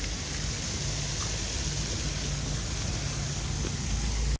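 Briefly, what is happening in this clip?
Outdoor night ambience: a steady low rumble and hiss.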